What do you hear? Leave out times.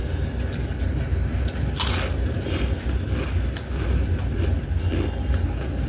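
Crisp fried chips bitten and chewed close to the microphone.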